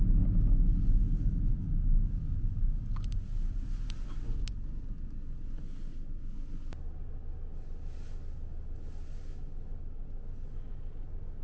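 A loud, low rumble, heavier and more uneven for the first few seconds, then settling into an even drone.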